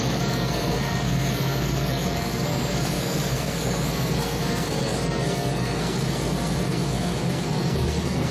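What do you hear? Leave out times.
Boat engine running with a steady low drone, under wind and sea noise on the microphone.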